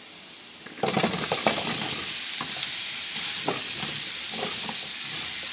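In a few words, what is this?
frying food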